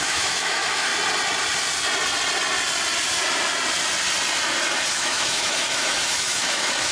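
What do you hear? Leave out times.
Steam from a homemade gasification boiler blasting out of a hand-held discharge pipe.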